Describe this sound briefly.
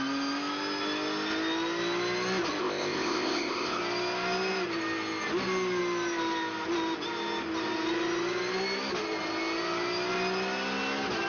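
Porsche 911 GT3 Cup's 4.0-litre flat-six racing engine at full load. Its note climbs through the revs and drops sharply several times at gear changes, with slower falls in between as the car slows for corners.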